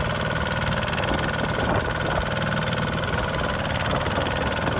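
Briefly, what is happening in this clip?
Kubota ZT155 single-cylinder diesel engine of a two-wheel walking tractor running under load, pulling a loaded trailer through mud.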